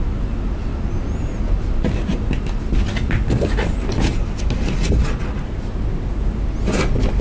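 Vinyl record jacket in its plastic wrap being handled, the plastic and cardboard crackling and rustling. The crackling comes in two spells, the second starting about six and a half seconds in.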